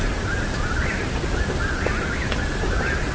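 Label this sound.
bird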